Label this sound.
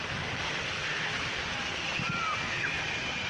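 outdoor ambience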